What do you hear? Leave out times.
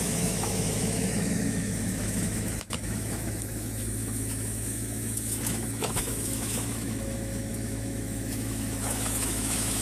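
New Holland Kobelco E50.2 mini excavator's diesel engine running steadily under hydraulic load, its note swelling and easing several times as the boom and ditch-cleaning bucket lift silt and reeds.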